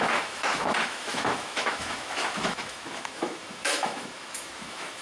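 Scattered knocks, thuds and rustles of someone moving about and handling a box, with a sharp click about three and a half seconds in.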